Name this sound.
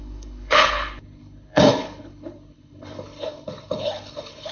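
knife in bowl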